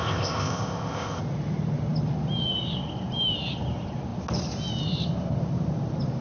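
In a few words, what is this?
golf putt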